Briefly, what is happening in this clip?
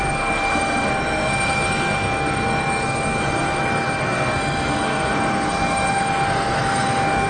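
Boeing 777-200's two Pratt & Whitney PW4074 turbofans at takeoff thrust: a continuous jet rush with several steady whining fan tones as the airliner rolls down the runway and lifts off.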